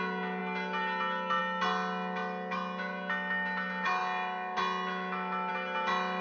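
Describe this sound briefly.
Three church bells tuned F#3, A3 and B3, the largest cast in 1851 by Vallino of Bra and the other two in 1820 by Gio Bertoldo, struck by hand with their clappers in a fast, rhythmic battagliata peal. The strikes follow each other so closely that the bells ring together without a break over a steady low hum from the largest bell.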